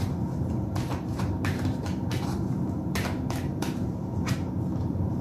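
A tarot deck being shuffled by hand: the cards give about ten sharp, irregular clicks and slaps as they are pushed through one another, over a steady low hum.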